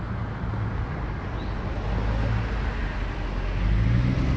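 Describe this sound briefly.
Road traffic: several cars passing one after another, engine and tyre noise swelling and fading.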